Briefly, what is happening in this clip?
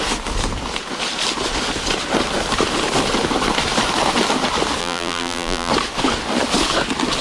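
Mountain bike ridden over a wet, muddy moorland track through long grass.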